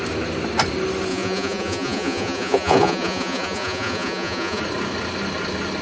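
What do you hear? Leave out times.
Steady low hum of a vehicle engine idling.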